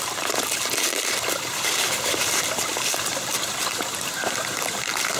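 Crinkling of plastic first-aid packets and small clicks as items are handled and sorted in a first-aid kit, with a louder rustle about a second in. A stream trickles steadily behind.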